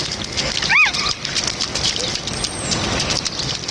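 A child's short, high-pitched squeal about a second in, over scattered light splashes of bare feet in shallow rain puddles.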